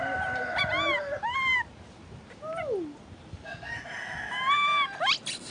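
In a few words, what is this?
rooster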